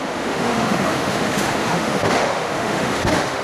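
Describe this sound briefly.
Fast shallow river rapids rushing over rocks, a steady noise of water.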